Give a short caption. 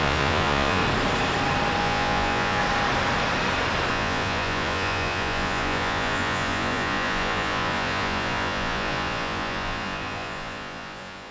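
Boeing 767 airliner's twin jet engines at takeoff thrust as it lifts off and climbs away.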